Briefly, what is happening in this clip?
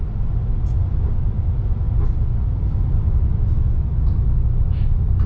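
Steady low rumble of a double-decker bus's engine and tyres heard from inside the cabin while it drives along, with a few faint short clicks.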